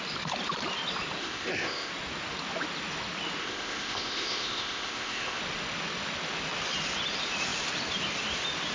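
Two short splashes, about half a second and one and a half seconds in, as a flathead catfish is slipped back into a shallow river, then the steady wash of the flowing water with a few faint bird calls.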